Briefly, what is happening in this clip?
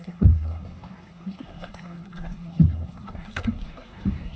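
Scattered knocks and thumps of gear being handled on a fiberglass bass boat's front deck.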